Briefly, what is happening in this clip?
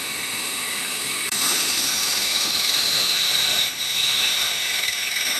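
Wood lathe turning, a cutting tool scraping the spinning wood with a continuous high hiss and squealing pitch sweeps.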